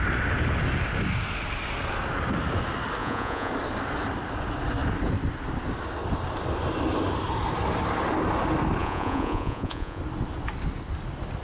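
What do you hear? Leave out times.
Wind rushing over the microphone of an electric scooter ridden at speed, mixed with tyre and road rumble.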